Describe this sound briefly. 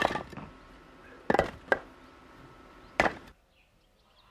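Axe blows splitting firewood on a chopping block.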